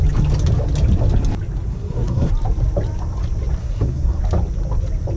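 Wind buffeting the microphone, a steady low rumble, with a few faint small knocks from the anchored boat.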